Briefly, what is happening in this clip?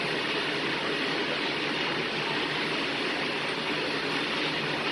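Indian goods train's open freight wagons rolling past on the rails, a steady, even noise of wheels on track.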